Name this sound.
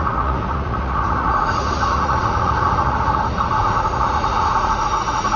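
diesel railcar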